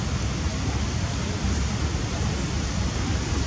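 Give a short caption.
Steady rushing background noise with a low rumble underneath, even throughout, with no distinct calls or other events standing out.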